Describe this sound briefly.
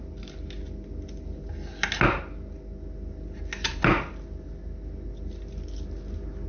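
Kitchen knife chopping through a trout's spine at the tail and knocking onto a wooden cutting board: a light knock.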